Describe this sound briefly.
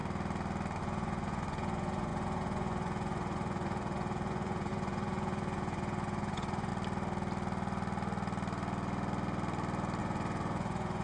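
Small petrol engine of a homemade hydraulic log splitter running steadily, driving the hydraulic pump.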